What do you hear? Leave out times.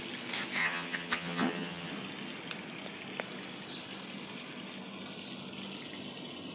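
Steady outdoor background noise: a rushing hiss with a low hum and a thin, high, steady whine.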